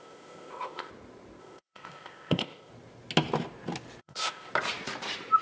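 A series of sharp clicks and knocks from an electrical plug being pushed into a wall outlet and an extension-cord reel being handled.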